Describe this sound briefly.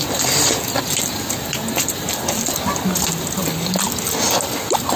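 Close-up eating sounds: chewing and lip smacks, and fingers scooping rice against a metal pan, heard as many short, scattered clicks. Chickens cluck faintly in the background.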